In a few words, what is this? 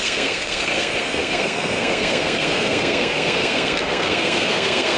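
wind noise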